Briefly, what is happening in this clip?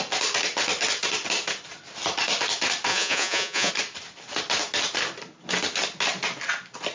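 A deck of fortune-telling cards being shuffled by hand: rapid papery clicking of the cards against each other, in several bouts with short pauses between them.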